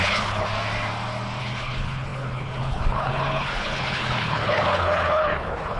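Cadillac Escalade's V8 running steadily under load through a tight corner, while the tires scrub and squeal on and off as the heavy SUV pushes wide in understeer.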